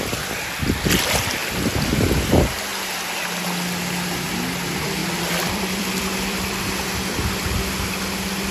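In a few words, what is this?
engine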